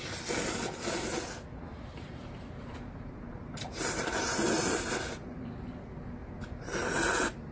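A man slurping instant ramen noodles into his mouth, three long slurps: two of about a second and a half and a shorter one near the end.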